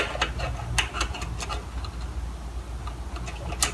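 Flathead screwdriver unscrewing the jet from a Honda-clone engine's carburetor: faint, irregular small metallic clicks as the blade works in the jet's slot, in a cluster near the start and a few more near the end.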